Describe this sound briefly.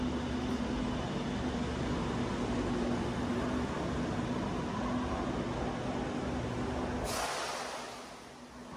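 Madrid Metro 2000-series train in an underground station.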